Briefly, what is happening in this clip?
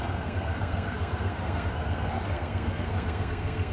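Approaching diesel-electric locomotive running with a steady low engine drone under the general rumble of the train.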